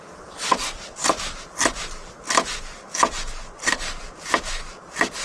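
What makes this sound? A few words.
knife chopping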